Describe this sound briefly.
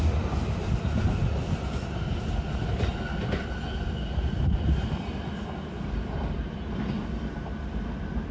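Sydney Metro Alstom Metropolis driverless metro train pulling away from the platform, the whine of its electric traction drive rising in pitch in several tones as it accelerates.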